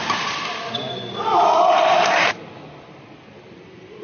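Badminton doubles rally: sharp racket strikes on the shuttlecock and shoe squeaks on the court, then a loud shout about one and a half seconds in that cuts off abruptly a second later as the point ends.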